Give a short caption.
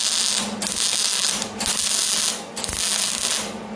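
MIG welder laying a series of short stitch welds on a small steel frame.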